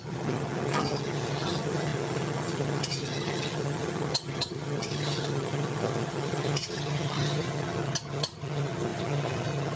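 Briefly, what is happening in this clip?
Metal utensils clinking and scraping against cooking pots, with irregular sharp clinks over a steady hum.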